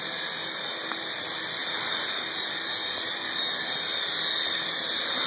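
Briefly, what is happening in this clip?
Hoot electric coaxial RC helicopter hovering and flying, its small electric motors and counter-rotating rotors giving a steady high-pitched whine and buzz.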